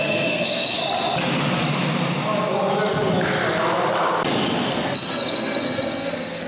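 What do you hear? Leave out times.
Basketballs being dribbled on an indoor gym floor, a steady run of bounces echoing in a large hall, with short high sneaker squeaks and players' voices.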